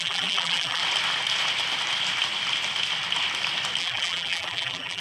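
Audience applauding: a steady patter of many hands clapping, easing off slightly near the end.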